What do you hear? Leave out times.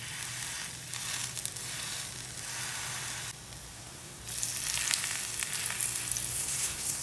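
Halved, scored eggplants frying in hot oil in a cast-iron skillet.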